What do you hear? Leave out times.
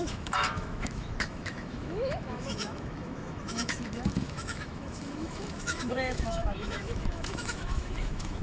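Goats bleating now and then, with occasional sharp clicks and knocks.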